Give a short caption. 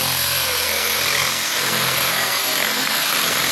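Corded reciprocating saw cutting the bottom off a plastic five-gallon bucket: the motor's high whine climbs as it starts, runs steady while the blade saws through the plastic.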